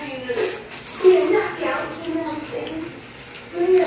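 Indistinct voices talking, including a child's.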